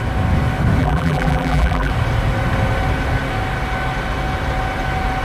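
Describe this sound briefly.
Class 232 'Ludmilla' diesel locomotive's 5D49 V16 diesel engine running in the distance: a steady low rumble with a thin, even whine held over it.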